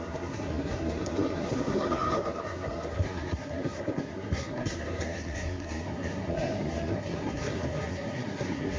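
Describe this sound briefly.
Blue passenger coaches of an Indian Railways express passing close by at speed: a steady loud rumble with the wheels clattering rapidly over the rail joints.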